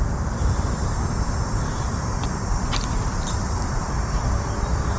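Steady low outdoor rumble with a few faint clicks around the middle.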